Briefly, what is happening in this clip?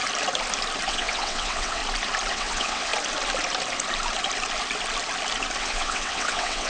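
Steady rushing of running water, like a stream or brook, unchanging throughout, with faint steady tones underneath.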